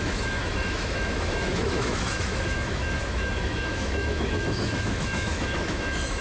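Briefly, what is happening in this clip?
Freight cars of the CN M306 train rolling past at a level crossing: a steady heavy rumble with sharp wheel clacks now and then. A level-crossing bell rings steadily over it.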